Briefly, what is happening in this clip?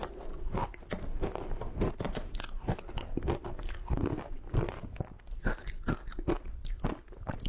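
A spoon digging and scraping through a tub of frozen matcha ice, making a dense, irregular run of crunching clicks.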